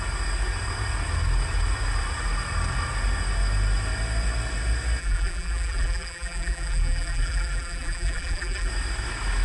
Sandėlių g., Kaunas, Lithuania - Large gas box
Combined stereo field and dual contact microphone recording of a big industrial gas pipe box. Steady hum of gas + cars driving nearby. Recorded with ZOOM H5.